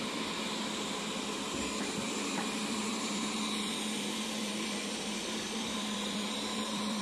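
Robot vacuum cleaner running across a shag rug: a steady motor hum under an even hiss from its fan and brushes. A single sharp click near the end.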